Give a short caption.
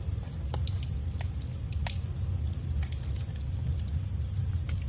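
Paper and scrapbooking materials handled on a desk: irregular light clicks and taps.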